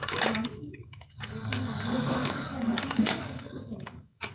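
Hands handling a smartphone while a rubber band is pulled off it: scattered light clicks and taps of fingers and plastic, the sharpest about half a second in and about three seconds in.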